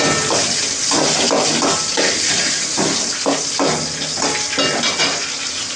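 Chopped onions and curry leaves sizzling in hot oil in a metal kadai, with a metal spoon scraping and clinking against the pan about fifteen times as they are stirred.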